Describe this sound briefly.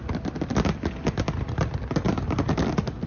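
Fireworks display at its height.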